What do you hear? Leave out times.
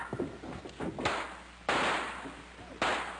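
Staged stunt-show brawl.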